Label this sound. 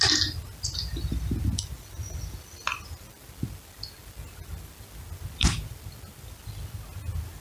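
cat chewing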